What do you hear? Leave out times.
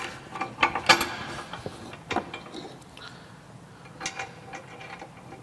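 Metal hardware clicking and clinking as bolts, washers and nuts are fitted by hand to mount a winch fairlead on a Jeep front bumper.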